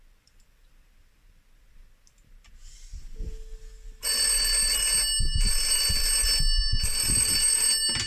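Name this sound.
telephone bell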